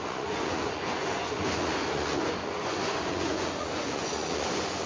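Running noise inside a Soviet-built 81-71 metro car under way in the tunnel: a steady rumble from the wheels and running gear, swelling louder a couple of times about two and three and a half seconds in.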